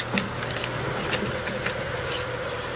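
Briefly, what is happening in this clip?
Water poured from a plastic bottle into a metal wok of fish, with scattered light clicks and knocks of the bottle and of hands handling the fish in the wok.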